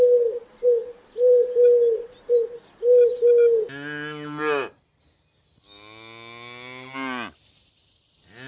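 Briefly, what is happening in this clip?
A run of animal calls.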